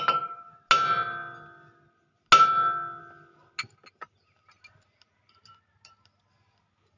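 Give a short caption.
About twenty hard metal-on-metal strikes on a Ford Ranger's front brake disc rotor, each ringing briefly at the same pitch, coming in clusters with pauses between. The blows are being used to knock the rusted rotor loose from the hub.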